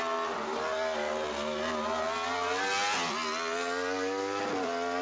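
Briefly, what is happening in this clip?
Hillclimb race cars accelerating flat out up a mountain road, one after another. Each engine's pitch climbs steeply and drops sharply again and again as it shifts up and lifts off for corners, with a few sharp pops on the overrun.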